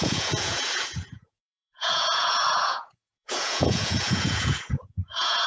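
A woman blowing hard with her breath, miming the big bad wolf blowing: four long, noisy breaths of about a second each, with short pauses between.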